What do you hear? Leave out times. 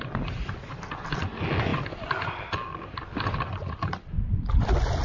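Gumotex Rush 2 inflatable kayak being handled and launched: a run of knocks and rubbing from the boat and gear.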